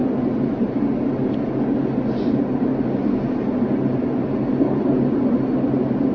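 Steady in-flight cabin noise of a Boeing 787 airliner: an even low rumble of engines and airflow.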